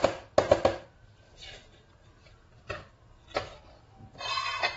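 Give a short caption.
Silicone spatula knocking and scraping thick hummus out of a bowl.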